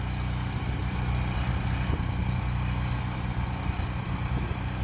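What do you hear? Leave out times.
Small gasoline engine of a Little Beaver hydraulic power unit running steadily, driving the hydraulic earth drill as it turns a screw anchor into the ground.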